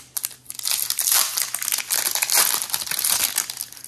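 A trading card pack wrapper being torn open and crinkled by hand, a dense run of crackling and tearing that fades near the end.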